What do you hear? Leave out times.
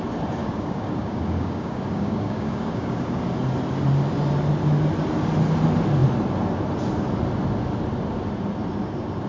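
Steady low rumble of passing vehicles.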